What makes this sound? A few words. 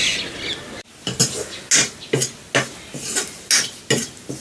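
ladle and pan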